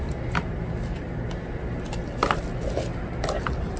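A few light clicks and taps of a steel spoon and plastic tubs and lids as jelly is scooped into a plastic cup, over a steady low background hum.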